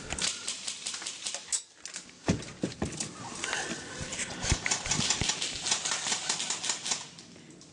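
Airsoft electric rifle firing on full auto in bursts of sharp clicking shots, about seven a second, with a few single shots in between. Near the end it goes quiet for about a second before two more single shots.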